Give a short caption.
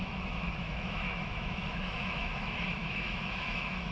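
Airbus A320's CFM56 turbofan engines running at low taxi power as the jet rolls slowly past: a steady jet roar with a high whine over a low rumble.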